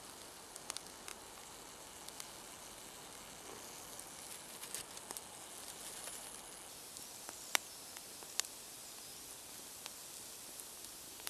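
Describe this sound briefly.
Small campfire of dry twigs and split sticks burning as it catches, a soft steady hiss with scattered sharp crackles and pops.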